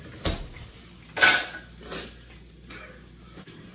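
Household handling noises: a knock about half a second in, then a short scraping rustle about one and a half seconds in and a fainter one soon after.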